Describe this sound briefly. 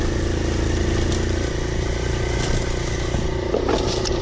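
Small motorcycle engine running while the bike is ridden over a rough dirt track, its revs rising and falling, with a few sharp knocks and rattles from bumps.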